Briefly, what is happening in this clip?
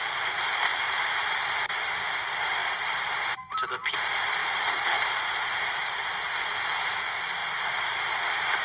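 Portable Sony AM radio hissing with steady static, used as a spirit box.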